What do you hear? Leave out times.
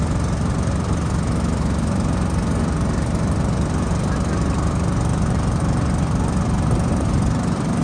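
Small engine of an open passenger cart running steadily under way, a low rumble with a fast even pulse.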